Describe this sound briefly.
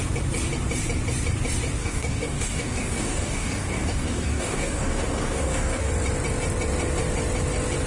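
Klaz automatic espresso machine running its cappuccino cycle: the pump runs steadily with a hiss of steam as it dispenses frothed milk and espresso into the cup.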